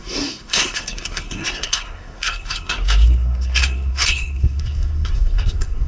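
Metal door latch on a steel-tube chicken run door being fitted and worked: a run of small metallic clicks and ticks. A low rumble joins about halfway through.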